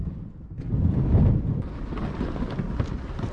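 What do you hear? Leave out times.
Kayaks and hunting gear being dragged and handled over dirt and dry grass: irregular scraping and knocking over a low rumble.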